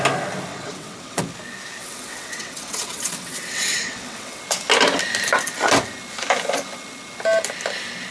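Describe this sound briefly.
Handling noises of small objects at a table: scattered clicks, taps and rustles.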